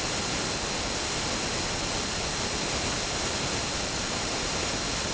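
Steady hissing noise, like static, with faint thin high-pitched tones held through it.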